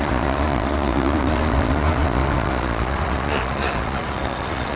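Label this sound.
road traffic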